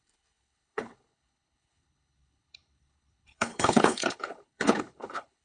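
Steel hose clamp pliers being set back into their moulded plastic case: a single click a little over half a second in, then a quick run of clicks and clatter about three and a half seconds in.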